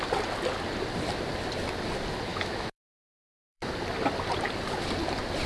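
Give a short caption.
Steady rush of river water below a dam spillway, with faint scattered clicks from a spinning reel being cranked.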